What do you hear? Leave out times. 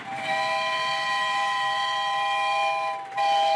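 Steam whistle on a 7¼-inch-gauge miniature BR Britannia class locomotive.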